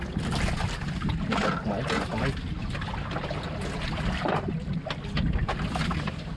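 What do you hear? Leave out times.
Wind rumbling on the microphone with sea noise aboard an outrigger boat, under scattered short knocks and clinks.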